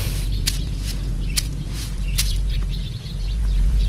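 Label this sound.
birds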